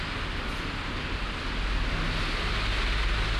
ratingen, kirchgasse, city parkhaus
fahrzeuge und lüftungsresonazen im city parkhaus, morgens
soundmap nrw
topographic field recordings and social ambiences